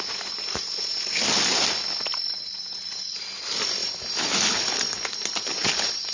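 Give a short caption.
A steady high-pitched insect trill.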